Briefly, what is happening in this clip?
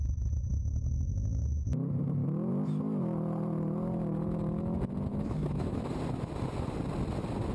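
Subaru WRX's turbocharged 2.0-litre flat-four engine, first running low.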